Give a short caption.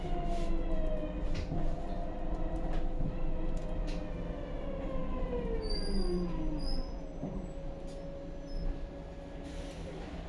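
Loud electric traction motor of a Switch MetroCity (V870MC EV) battery-electric bus, heard from inside the saloon.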